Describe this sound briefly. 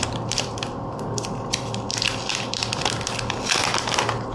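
Plastic protective wrap being peeled and pulled off a new smartphone, crinkling and crackling in short bursts.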